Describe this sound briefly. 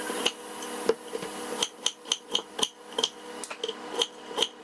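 Chef's knife chopping an onion on an end-grain wooden cutting board.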